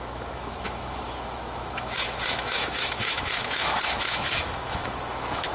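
Double Eagle Krinkov airsoft rifle firing: about ten sharp single shots at roughly four a second, then a quicker burst near the end.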